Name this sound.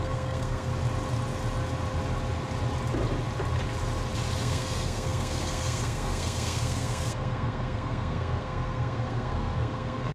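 frying pan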